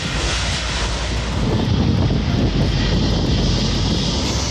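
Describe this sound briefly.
Steady jet engine noise from airliners on the runway.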